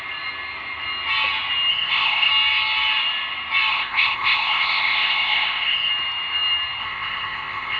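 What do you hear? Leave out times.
DCC sound decoder of an HO scale Norfolk Southern SD70ACe model locomotive playing its diesel engine sound through the model's small speaker.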